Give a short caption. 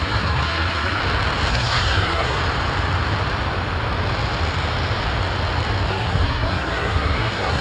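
RS-25 liquid-hydrogen/liquid-oxygen rocket engine firing steadily, well into a long hot-fire test: a constant, even rushing noise with a deep low rumble underneath.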